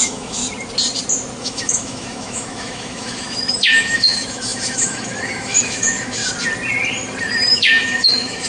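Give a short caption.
Common blackbird nestlings begging.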